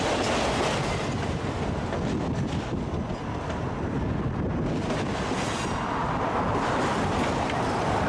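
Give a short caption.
Autorack freight cars rolling past on yard track: steady wheel-on-rail noise with a clickety-clack of wheels over rail joints.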